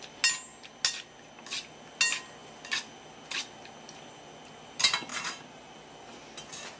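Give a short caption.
A stainless steel mixing bowl clinks and knocks against a wooden cutting board as sliced raw fish is mixed by hand in sauce.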